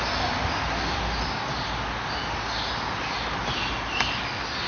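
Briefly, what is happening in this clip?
Small birds chirping faintly in short, scattered calls over a low steady background rumble.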